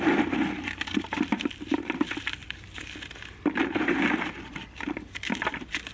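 Pieces of lump charcoal being crushed by hand into a bucket: a crunching, crackling run of many small irregular cracks as the brittle charcoal breaks up.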